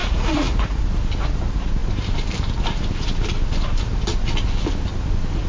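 Low steady room hum with scattered faint, irregular clicks and ticks.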